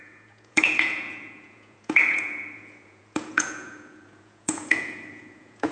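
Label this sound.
pings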